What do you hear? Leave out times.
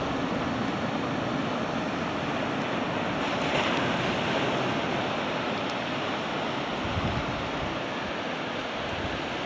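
Ocean surf breaking and washing up the beach in a steady rush.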